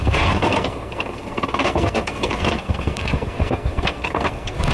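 Oster countertop toaster oven being handled and lifted off the counter: a run of irregular clattering knocks and rattles.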